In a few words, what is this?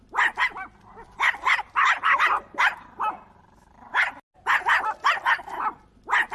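dog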